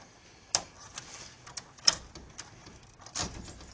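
Key unlocking a front-door deadbolt: keys jangling on the ring, with a few sharp metallic clicks about a second apart as the key turns in the lock.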